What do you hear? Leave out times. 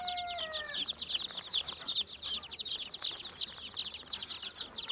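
A brood of chicks peeping continuously in a high, busy chorus.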